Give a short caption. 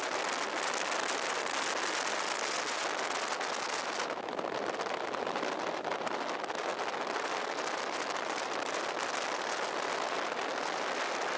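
Storm wind at Beaufort force 8–9 rushing over the microphone.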